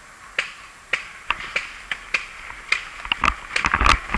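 Paintball markers firing during a game: scattered sharp pops, coming faster and louder in a cluster during the last second and a half.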